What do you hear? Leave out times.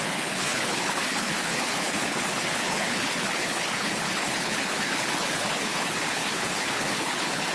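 Whitewater of a standing river wave, churning and rushing steadily at a constant loud level.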